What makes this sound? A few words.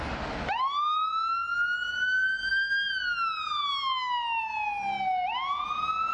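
siren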